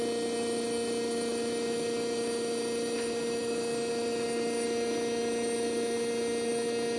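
Air Systems TA-3 Twin Air breathing air compressor running on 120-volt power, its electric motor and pump making a steady, even hum that does not change.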